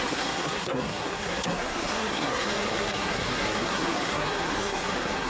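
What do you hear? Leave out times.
Renault Master 135 dCi van's diesel engine idling steadily.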